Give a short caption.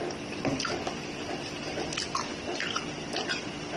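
A person eating watermelon close to the microphone.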